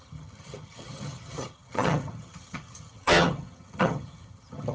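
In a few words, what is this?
plywood sheet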